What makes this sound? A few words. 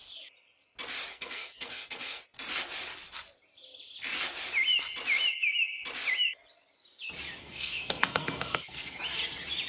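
trowel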